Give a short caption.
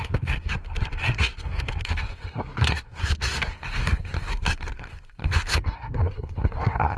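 Wind buffeting a head-mounted camera's microphone.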